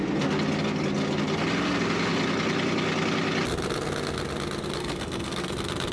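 Supercharged engine of an old Cadillac burnout car running steadily under light throttle while cruising, heard first from inside the cabin and then, after a sudden change about two-thirds through, from outside alongside the moving car with added road and wind hiss.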